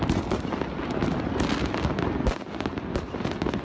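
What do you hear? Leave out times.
Fireworks exploding all across a city at once: a continuous, dense barrage of overlapping bangs, pops and crackles that never pauses.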